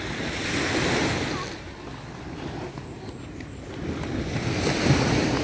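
Waves washing up on a sandy beach: two surges of surf, one about a second in and a louder one near the end.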